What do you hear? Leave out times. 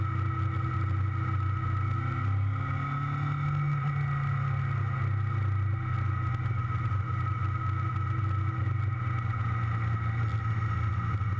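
Motorcycle engine running steadily while riding along at an even speed.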